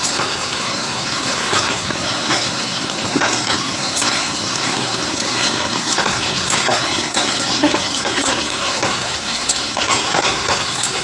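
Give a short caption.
Chicken curry cooking in a non-stick pan, sizzling and bubbling with a steady hiss.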